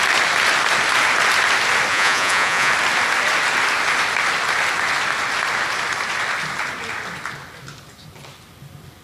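Audience applauding, tapering off and dying away about seven seconds in.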